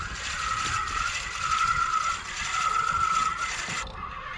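Fishing reel under load from a hooked fish, whining in four pulses over a hiss; the sound cuts off about four seconds in.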